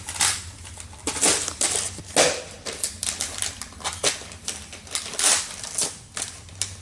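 Wrapping paper on a present crinkling and rustling in short, irregular crackles as a child's fingers handle the package and pick at the wrapping.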